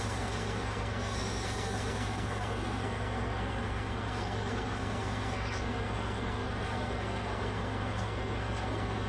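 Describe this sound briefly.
A steady low hum, unchanging in level, with no speech over it.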